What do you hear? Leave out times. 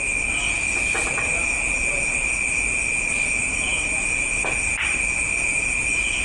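Pool balls clicking.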